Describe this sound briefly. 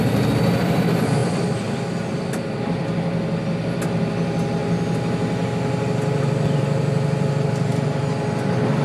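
Diesel engine and road noise of a loaded coal truck heard from inside the cab while it drives, running steadily.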